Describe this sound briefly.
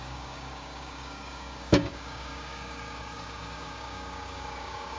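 Portable generator engine running steadily.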